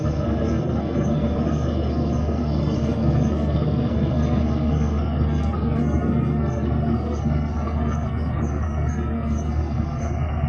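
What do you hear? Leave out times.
Two ALCO-design WDM3D diesel-electric locomotives, working in multiple, heard from a distance as a steady low engine drone. Their exhaust is smoking as they haul the train around a curve.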